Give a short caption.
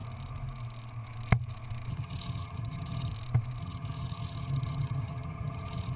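Off-road vehicle's engine running steadily as it drives along a sandy track, with several sharp knocks scattered through.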